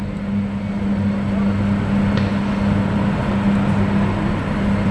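A machine's steady low hum, even and unbroken throughout.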